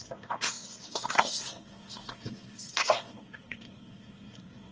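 Irregular soft clicks and crackling noises: a sharp click right at the start, a cluster of crackles in the next second or two, and another burst about three seconds in, then only faint hiss.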